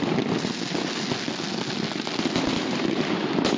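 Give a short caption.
Fireworks display: a dense, unbroken barrage of bangs and crackling from many shells bursting close by at once.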